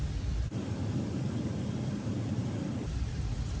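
Parts-washer solvent stream splashing over a small carburetor part held under the nozzle. An even hiss sets in abruptly under a second in and cuts off just after three seconds.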